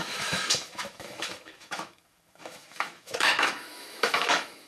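A white cardboard sample box and its folded insert being handled as a sample tube is pushed in to clamp it. Paper-like rustling comes first, then a few sharp clicks and knocks from about three and a half seconds in.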